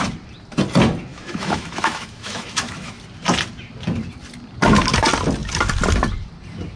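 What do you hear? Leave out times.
Split cherry firewood being tossed from a pickup bed onto a pile, the logs landing in irregular knocks and clatters as they strike each other.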